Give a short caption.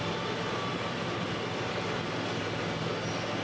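Steady mechanical drone of a running machine, with several steady tones in it.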